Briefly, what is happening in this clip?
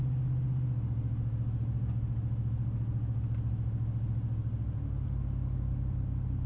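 Car engine and road noise droning steadily, heard from inside the cabin while driving.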